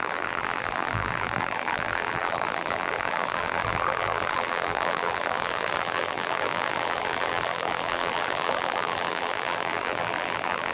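Waterfall pouring down a rock face into a pool: a steady rushing hiss of falling water.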